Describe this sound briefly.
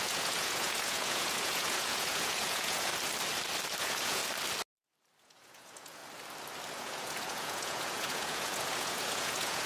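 Steady rain falling, an even hiss full of fine drop patter.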